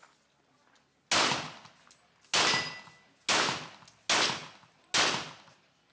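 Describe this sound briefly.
Pistol fired rapidly in strings of shots, often in quick pairs, dozens of shots in all.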